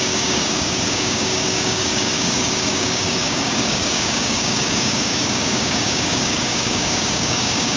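Palm oil mill threshing station running: the rotating threshing drum and its conveyors make a loud, steady machinery noise, with a faint hum that fades out about three seconds in.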